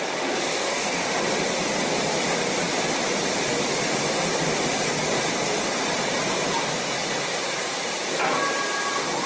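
High-pressure water spraying steadily from a touch-free automatic car wash's moving gantry arm onto a car, a continuous hiss. A single knock sounds near the end.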